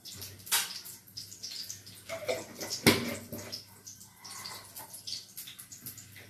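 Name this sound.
spoon and pan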